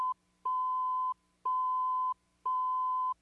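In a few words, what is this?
test tone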